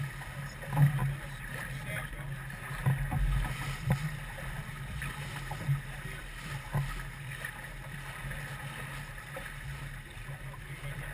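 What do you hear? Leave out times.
Boat under way during a sailing race: a steady low rumble of water and wind noise, broken by a few sharp louder knocks or slaps.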